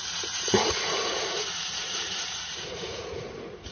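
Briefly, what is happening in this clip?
Resin diamond-painting drills swishing and rattling across a ridged plastic sorting tray as it is shaken, so they settle into rows.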